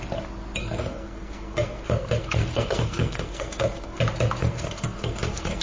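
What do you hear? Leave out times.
Small metal wire whisk beating thin cake batter in a glass bowl: quick, irregular clicking and tapping of the wire against the glass as it stirs.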